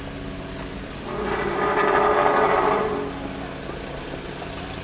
LA BAIGNOIRE DES AGITÉS/La dameuse et le rateaux
Toulouse, France